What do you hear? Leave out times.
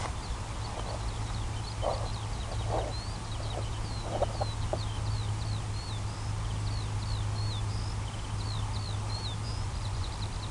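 Birds chirping: a steady stream of short, quick high chirps, over a continuous low hum.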